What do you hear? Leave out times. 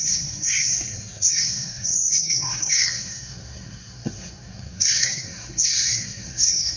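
Female macaque screaming while mounted by a male during mating.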